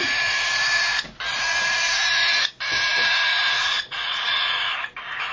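Baby cockatiel chick giving its loud, raspy food-begging calls while being hand-fed: long hissing buzzes about a second each, about five in a row with short breaks between.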